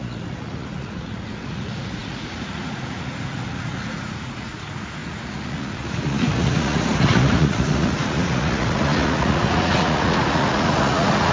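Street traffic noise from passing road vehicles, growing louder about five and a half seconds in.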